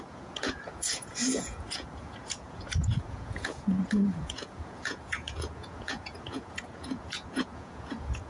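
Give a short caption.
A person chewing food close to the microphone, with many small wet mouth clicks and smacks scattered through.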